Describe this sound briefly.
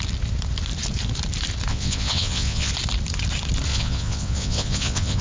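Wood campfire crackling, with many sharp pops and snaps.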